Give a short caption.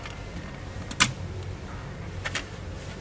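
Scattered sharp clicks and knocks of plastic parts as an opened PlayStation 4 Slim is handled and a board is lifted out.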